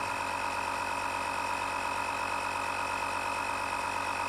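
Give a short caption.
Portable 12-volt DC tyre inflator (mini air compressor) running steadily with a constant whine as it pumps up a car tyre toward its preset 34 psi cut-off.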